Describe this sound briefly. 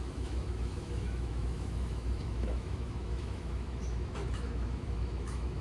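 Steady low drone of a car ferry's engines and machinery heard inside the ship, with a few faint clicks now and then.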